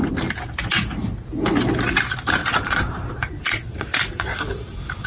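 Hard plastic toy parts clicking and rattling in the hands as small green pieces are worked into holes on the toy vehicle's body. There are a few sharper clicks about a second in and around four seconds in.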